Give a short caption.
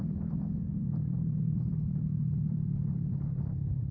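Motorcycle engine running under way, heard from the ridden bike itself.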